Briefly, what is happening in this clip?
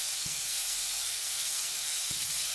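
Cauliflower frying in oil in a kadai, sizzling steadily.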